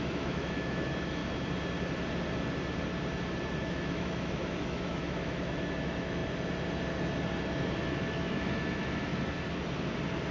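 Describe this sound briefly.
Helicopter turbine engine and rotor running steadily: a constant loud drone with a few high, steady whining tones on top.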